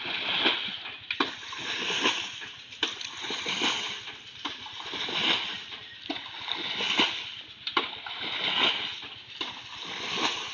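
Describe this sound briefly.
Water being bailed by hand with a metal bowl.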